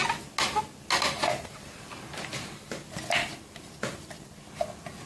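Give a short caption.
A plastic spatula scraping and tapping against the inside of a plastic blender jar as the last of a blended soup is scraped out into a bowl.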